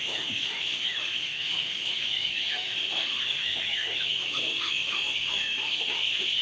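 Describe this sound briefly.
A large flock of young Aseel country chickens calling continuously: a dense, high-pitched chorus of overlapping peeps and cheeps, with scattered lower clucks mixed in.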